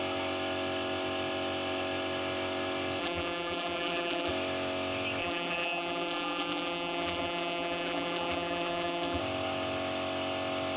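Air compressor and paint spray gun running steadily: a constant hum with a faint hiss as epoxy paint is sprayed, fading out near the end.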